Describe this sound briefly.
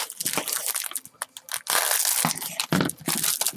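Plastic wrapping of a 1986 Fleer baseball card rack pack crinkling and tearing as it is pulled open by hand and the wax packs are worked free, in irregular bursts of crackling with short pauses.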